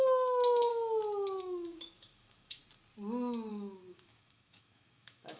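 A cat meowing: one long meow that rises and then slowly falls, a shorter one about two and a half seconds in, and another starting near the end. Light clicks from a spatula tapping the wok and plate come in between, as an omelette is slid out of the wok onto a plate.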